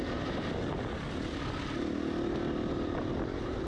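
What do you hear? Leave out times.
A 2018 KTM 350 EXC-F's single-cylinder four-stroke engine running steadily as the dirt bike is ridden at speed. Its note rises and falls a little with the throttle.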